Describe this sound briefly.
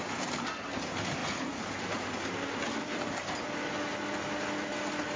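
Excavator crushing a car body with its demolition arm: sheet metal crunching and creaking over the running machine.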